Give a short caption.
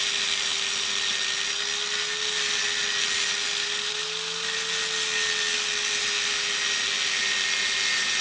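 Angle grinder cutting into the steel base and weld of a microwave oven transformer. A loud, steady motor whine with harsh grinding hiss starts suddenly, its pitch wavering slightly and shifting briefly a couple of times.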